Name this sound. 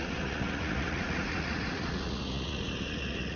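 truck engine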